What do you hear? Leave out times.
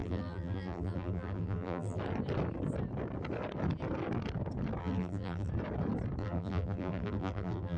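Strong, gusty wind blowing across a phone's microphone: a loud, continuous buffeting rumble that swells and eases from moment to moment.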